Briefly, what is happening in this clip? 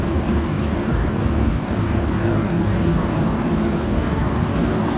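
Steady machinery noise of a running EPDM insulation pipe extrusion and vulcanization line, with a low hum that swells and fades at irregular intervals over a continuous rumble.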